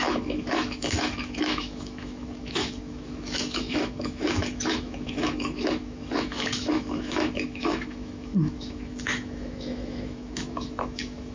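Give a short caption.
A person chewing raw leafy wild greens at close range.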